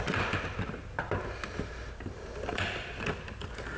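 Hard plastic parts of a Bug-A-Salt salt gun clicking and knocking as its internals, spring and plunger, are fitted back into the housing by hand: a scatter of separate sharp clicks, the sharpest about three seconds in.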